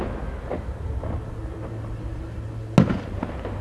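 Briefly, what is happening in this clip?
Fireworks salute.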